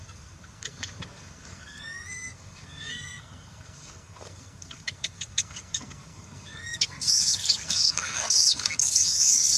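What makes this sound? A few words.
baby monkey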